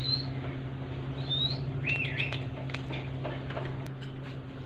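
A few short, high rising bird chirps and a brief wavering whistled call, with scattered sharp clicks from a parakeet's beak crunching a green chilli in the second half, over a steady low hum.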